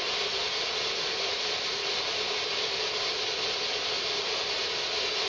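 Ghost box, a radio sweeping through the frequencies, giving out a steady hiss of radio static from its speaker. No voice or station comes through it.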